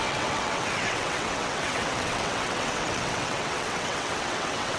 Traffic overhead on the busy M6 motorway with drips falling down, Borrow beck flowing nearby, sheep under the motorway and Jackdaws nesting above.